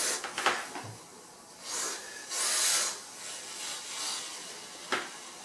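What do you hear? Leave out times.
Pipe-freeze aerosol can sprayed in several short hissing bursts into an insulation cup around a 15mm copper pipe, with a few sharp clicks in between. The refrigerant is vaporising almost as fast as it goes in, with no liquid pool formed yet.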